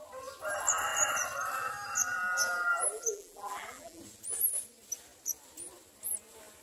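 A long drawn-out bird call lasting about two and a half seconds, followed by a string of short, thin, high chirps.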